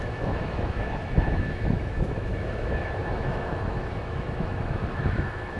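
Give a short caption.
F-4EJ Kai Phantom's J79 turbojet engines running at ground idle: a steady low rumble under a steady high whine.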